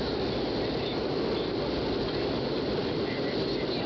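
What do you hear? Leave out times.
Steady, loud cabin noise of a Bombardier Dash 8-300 rolling out on the runway after landing. It is a mix of its twin Pratt & Whitney PW123 turboprops and the rush of air and wheels heard through the fuselage.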